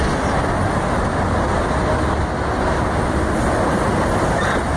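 Steady roadway traffic noise, an even rushing from passing vehicles.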